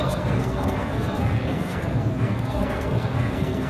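A voice rapidly repeating a short chant over the murmur of a crowd, typical of a kabaddi raider's continuous "kabaddi, kabaddi" cant during a raid.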